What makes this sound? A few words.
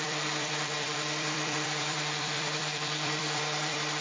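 power tool, sanding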